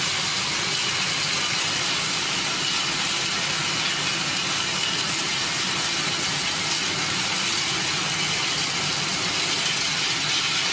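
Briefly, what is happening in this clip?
Roasted-peanut peeling machine running steadily: an even motor hum under a broad hiss.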